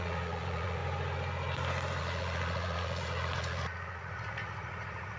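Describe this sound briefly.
YTO-X454 tractor's diesel engine running steadily under load while pulling a trailing disc harrow through the soil, with a few sharp clicks from the harrow.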